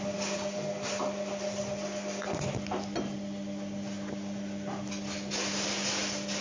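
Plastic K'NEX pieces clattering in a few sharp knocks about two seconds in, over a steady low electrical hum and a soft hiss.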